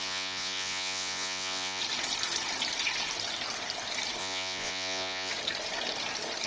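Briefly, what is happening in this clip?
Brownish liquid poured in a steady stream from an aluminium pot onto a cloth filter, splashing and trickling evenly as it is filtered.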